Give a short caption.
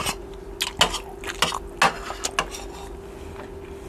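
A spoon clinking and scraping against a ceramic bowl and plate during a meal of rice, with chewing between.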